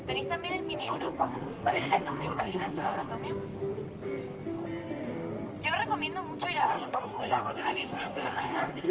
On the Mont des Arts, a big pedestrian square, tourist guide in spanish.
Bruxelles, Belgium, 25 August, 11:30